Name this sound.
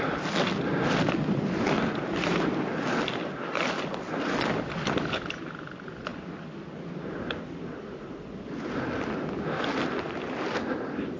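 footsteps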